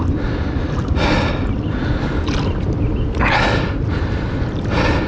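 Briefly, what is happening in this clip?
A man breathing hard.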